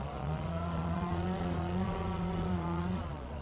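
Small two-stroke chainsaw revving up and running at a steady high speed for about three seconds, then dropping off. A steady low engine hum runs under it.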